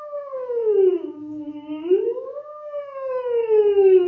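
A woman's voice doing a vocal siren exercise: one unbroken tone gliding slowly up, down, up again and down, with no stops between pitches. It is the continuous phonation practised to train legato.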